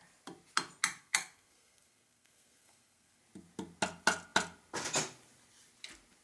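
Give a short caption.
Light taps from a hand tool against a fixture clamped on a milling machine table, in short clusters, nudging it into line against a dial indicator.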